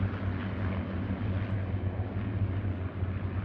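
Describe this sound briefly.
A formation of propeller-driven warbirds flies over with a deep, steady piston-engine drone.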